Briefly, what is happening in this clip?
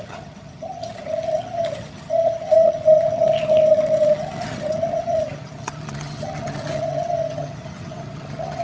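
Zebra dove cooing.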